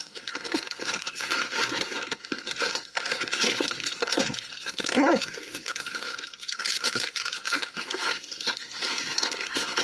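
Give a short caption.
Packaging being crinkled and torn open by hand, a steady run of irregular crackles and rustles.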